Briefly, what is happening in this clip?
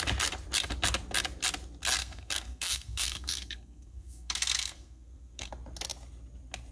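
Hand screwdriver backing screws out of a steering wheel's metal frame: runs of quick clicks separated by short pauses.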